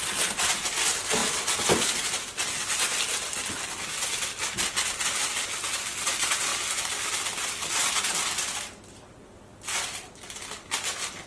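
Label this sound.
dog toy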